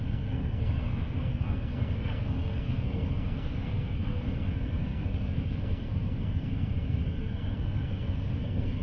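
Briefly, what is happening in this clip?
Interior running noise of a moving MTR train: a steady low rumble of the wheels and running gear on the track, with a constant hiss above it.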